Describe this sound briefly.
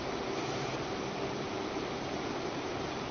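Steady rush of a fast river flowing over rocks.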